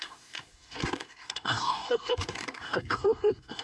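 A small dirt bike, stalled in a stream and soaked with water, being kick-started: clattering knocks from the kick-starter and bike, with a few short vocal sounds of effort. The engine catches and starts running just at the end.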